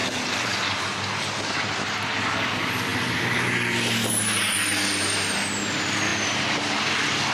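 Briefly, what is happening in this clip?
Turbocharged diesel engines of racing trucks running hard past on a circuit, several at once, their pitch climbing and falling as they accelerate and shift.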